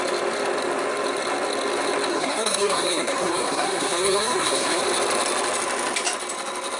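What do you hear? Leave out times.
Drill press spinning an end mill that is side-cutting aluminum held in a milling vise: a steady grinding, whining cut. The cut vibrates because the vise is not bolted to the table.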